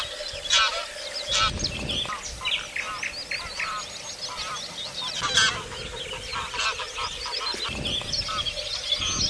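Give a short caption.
A flock of geese honking, many short calls overlapping continuously, with a few low rumbles at times.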